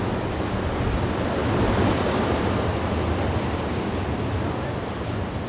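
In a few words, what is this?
surf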